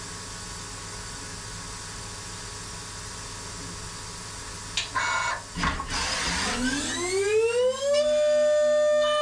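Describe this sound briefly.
DATRON neo+ CNC milling machine.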